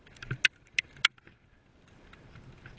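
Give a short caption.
Technical ice axes chopping into snow-covered ice, and likely crampons kicking in too.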